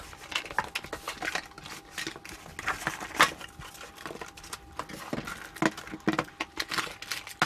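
Cardboard box flaps and foam packing being handled as a boxed NAS unit is unpacked: irregular rustles, scrapes and light knocks of card and foam, with the sharpest knock about three and a half seconds in.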